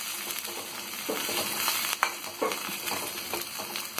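Dried red chillies, garlic and curry leaves sizzling in coconut oil in a metal pan, stirred with a steel spoon that clicks and scrapes against the pan now and then.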